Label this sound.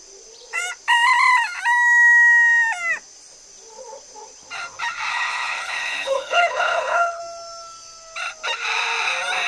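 rooster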